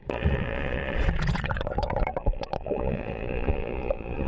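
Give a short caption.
Water gurgling and rushing heard with the microphone submerged, muffled, with many small clicks and knocks.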